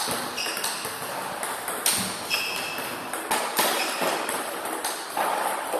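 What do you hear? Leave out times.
Celluloid-type table tennis balls struck hard and fast by a paddle and bouncing on the table.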